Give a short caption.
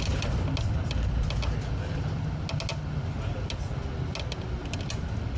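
City bus driving: a steady low engine and road rumble, with irregular rattling clicks, often in quick pairs or clusters.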